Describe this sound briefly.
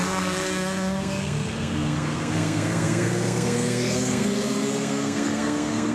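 Vintage racing sports cars with engines over 2 litres accelerating out of a corner and passing one after another. Their engine notes overlap and rise again and again as they pull up through the gears.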